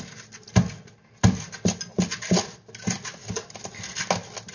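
A kitchen knife sawing and levering through the hard rind of a raw spaghetti squash, with irregular scrapes and knocks against the cutting board. The squash is hard to cut, which the cooks take for an underripe one.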